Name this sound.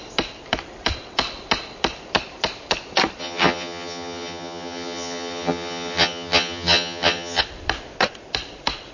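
knife chopping wood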